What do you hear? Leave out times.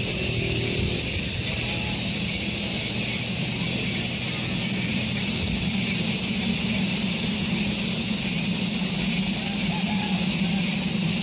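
Steady chorus of insects shrilling in the grass and trees.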